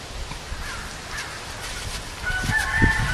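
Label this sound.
rooster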